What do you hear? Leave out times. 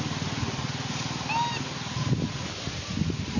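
An engine running steadily with an even, rapid pulse.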